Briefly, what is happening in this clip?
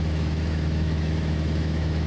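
Small propeller airplane's engine and propeller running steadily in flight, heard from inside the cabin as an even, loud drone with no change in pitch.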